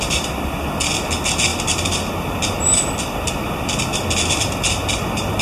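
Steady rush of the Uji River's fast-flowing water, with a low traffic-like hum underneath and irregular quick, soft crackles high in pitch.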